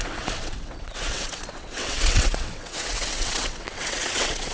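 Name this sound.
footsteps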